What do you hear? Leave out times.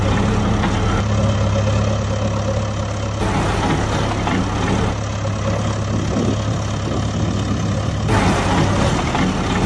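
A vehicle engine idling with a rapid, even putter.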